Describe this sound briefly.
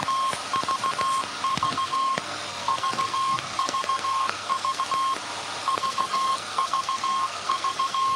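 Morse code from SAQ's Alexanderson alternator transmission, keyed from punch tape and heard as a steady high beeping tone switched on and off in dots and dashes.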